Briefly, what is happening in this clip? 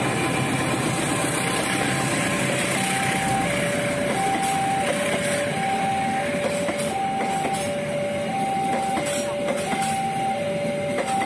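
CC 206 diesel-electric locomotive and its long rake of passenger coaches running past at speed, wheels clicking over the rail joints.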